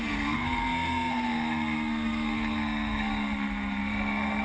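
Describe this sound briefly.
Triumph Daytona 675 inline-three racing engine heard from onboard at speed, its pitch rising and falling with throttle and gear changes through the corners.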